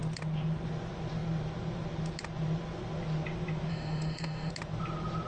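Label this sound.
computer mouse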